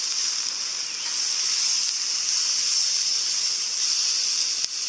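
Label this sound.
frying pan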